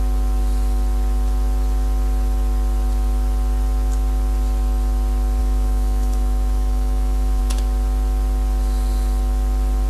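Steady electrical mains hum with a stack of buzzing overtones, over which come a few faint clicks, the sharpest about seven and a half seconds in.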